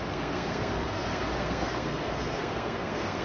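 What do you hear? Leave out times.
Distant ocean surf and wind: a steady, even wash of noise with no breaks.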